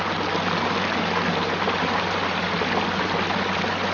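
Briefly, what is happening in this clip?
Small waterfall pouring over a rock ledge into a pool: a steady rush and splash of water.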